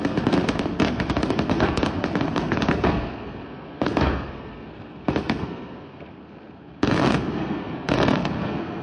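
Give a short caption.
Fireworks display: a quick run of crackling pops, a short lull and two single bangs.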